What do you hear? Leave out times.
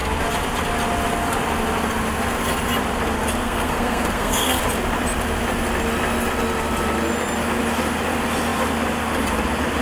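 Heavy diesel engines of a Shantui DH17C2 bulldozer and a Shacman dump truck running steadily under work, with a couple of short sharp knocks.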